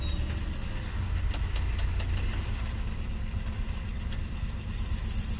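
Steady low rumble of a vehicle engine running in slow road traffic, with a few light clicks around one and a half seconds in.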